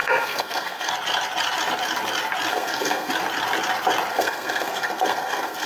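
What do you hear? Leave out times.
A wooden mathu (churning stick) twirled in a stainless steel pot, mashing hot cooked amaranth greens into a paste: a steady wet churning and scraping.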